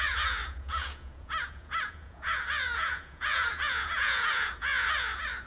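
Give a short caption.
Crows cawing in dense, overlapping runs of harsh calls.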